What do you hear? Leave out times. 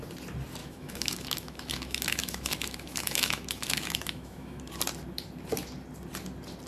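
Chocolate-bar wrappers being crinkled and torn open by hand.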